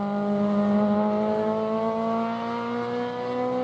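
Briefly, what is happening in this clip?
Race car engine at speed on the circuit.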